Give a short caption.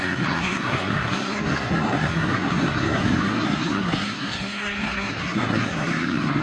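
A field of motocross dirt bikes revving hard together.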